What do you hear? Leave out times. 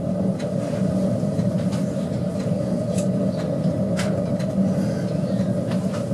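Home-built rocket stove wood-pellet heater burning with a steady low rumble, turned down to a small air gap, with a few faint ticks.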